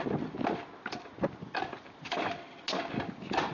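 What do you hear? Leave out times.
Hands and forearms striking the wooden arms and trunk of a Wing Chun wooden dummy (mook jong): an irregular run of sharp wooden knocks, often several in quick succession.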